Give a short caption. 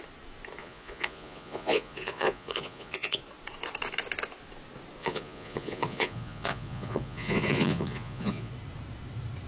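Hand disassembly of an antique cast-iron mechanical coin bank: irregular metal clicks, taps and scrapes from a screwdriver and loose small parts.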